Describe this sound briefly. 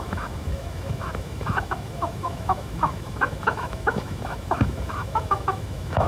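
Aseel chickens clucking in many short, separate calls.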